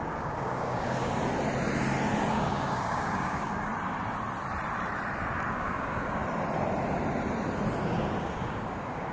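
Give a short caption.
Cars passing on a street, each swelling up and fading away over a steady background of road noise; it happens several times.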